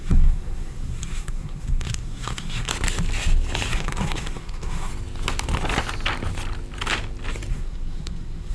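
Newspaper pages rustling and being turned close to a desk microphone, after a single dull thump about half a second in, with a faint steady hum underneath.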